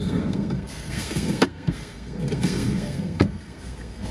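Dresser drawers sliding in and out on their runners, with two sharp knocks, about one and a half seconds in and again near the end.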